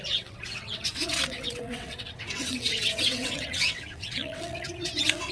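Pet budgerigars chattering, a dense run of short, high squawks and chirps.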